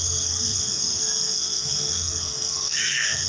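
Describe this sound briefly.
Refrigerator compressor running on its new start relay and start capacitor, a faint low hum, under a steady high shrill trill of crickets.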